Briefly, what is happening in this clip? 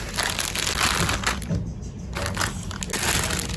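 Clear plastic bag holding a coiled cable crinkling as it is handled, in irregular bursts with short lulls.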